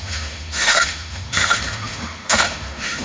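A long-handled hand tool striking and scraping into soil and stones, about five strokes roughly one a second.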